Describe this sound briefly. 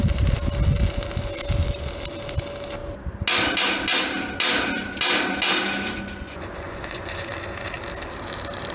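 Electric arc welding on a steel profile-pipe gate frame, crackling in uneven spells.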